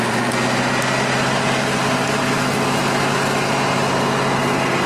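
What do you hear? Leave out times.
Toyota Land Cruiser 100-series engine running at steady, even revs as the SUV crawls through deep swamp mud.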